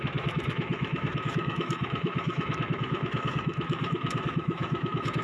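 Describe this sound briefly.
Small engine of a motorised outrigger fishing boat running steadily under way, a fast even putter with a constant whine above it.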